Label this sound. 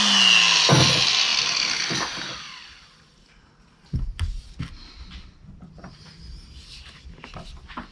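angle grinder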